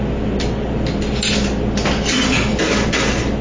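Quarters being fed into a snack vending machine's coin slot and dropping through the coin mechanism: a sharp click about one and a half seconds in, then several metallic clinks and rattles over the next second or so.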